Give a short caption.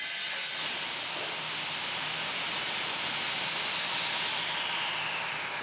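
Elcon vertical panel saw running with its dust extraction, cutting through an OSB board: a loud, steady whine whose pitch slowly falls.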